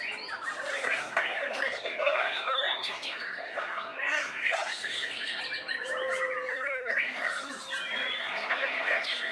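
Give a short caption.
Caged white-rumped shamas singing over one another in a dense, unbroken chorus of whistles, trills and harsh squawky calls.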